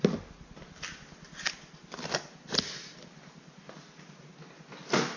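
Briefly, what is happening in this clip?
Utensil scraping and tapping on a sheet of aluminium foil on a countertop while butter spread is smoothed over it.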